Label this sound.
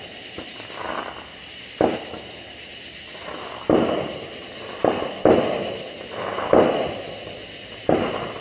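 fireworks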